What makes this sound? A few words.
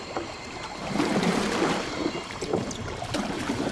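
water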